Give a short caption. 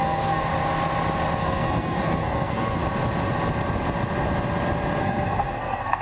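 Kawasaki Zephyr's air-cooled inline-four engine pulling steadily on the road, its pitch drifting up and down with the throttle, mixed with road and wind noise.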